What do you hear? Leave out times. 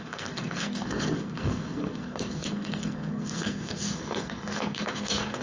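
A sheet of paper being folded and creased by hand, with intermittent crinkling and rustling.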